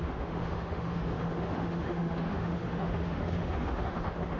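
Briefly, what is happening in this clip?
Motorboat engine running steadily at speed, a constant low hum under heavy wind buffeting on the microphone.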